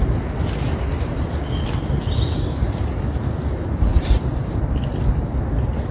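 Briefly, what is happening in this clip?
Wild garlic (ramsons) stems being snipped and picked by hand, a few crisp snaps over a steady low rumble, with faint bird chirps.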